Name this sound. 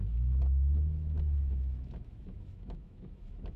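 car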